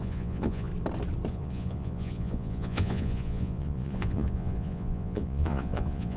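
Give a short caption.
A steady low motor hum, with scattered sharp clicks and knocks over it.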